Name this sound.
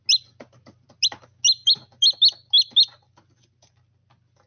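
chick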